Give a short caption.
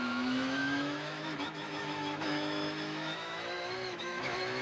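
Porsche 911 (992) GT3 Cup car's flat-six engine heard from inside the cockpit at racing pace, its pitch climbing hard through upshifts and dropping under braking and downshifts, several times over.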